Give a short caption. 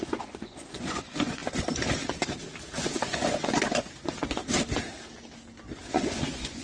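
Rustling and scuffing of a padded jacket moving close to the microphone, with irregular small clicks and taps of handling.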